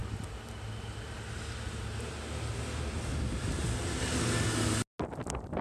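A steady low vehicle engine rumble under wind on the microphone. About five seconds in it cuts off abruptly, and gusty wind buffeting the microphone takes over.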